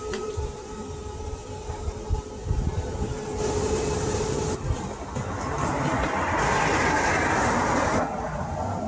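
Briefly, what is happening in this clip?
Built-in electric blower motor of an inflatable basketball hoop game running with a steady hum while the vinyl unit fills with air.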